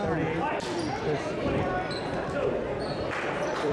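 Basketball bouncing on a hardwood gym floor, a few sharp bounces ringing in a large hall, with people's voices over it early on.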